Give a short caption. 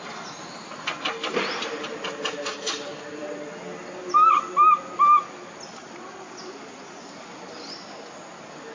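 Baby macaque crying in a tantrum.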